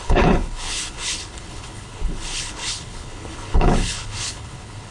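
A small zero-turn mower tire on its rim handled in gloved hands on a wooden workbench: two sharp knocks, about half a second in and again about three and a half seconds in, as the wheel bumps the bench, with short scraping and rubbing sounds between.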